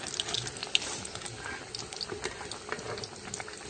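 Hot oil sizzling with many small crackles around chandrakanti pitha (moong dal and rice-flour cakes) deep-frying in a pan, the pieces fully fried.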